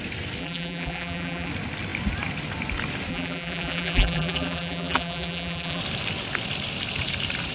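Steady sizzling of fish frying in oil in a pan on a portable butane stove, over a low uneven rumble of wind on the microphone, with a single thump about four seconds in.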